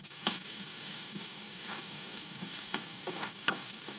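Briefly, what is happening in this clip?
Minced ginger with mustard and cumin seeds sizzling in hot oil in a nonstick pan, stirred steadily with a spatula, with scattered short clicks. This is the tempering stage of the spices.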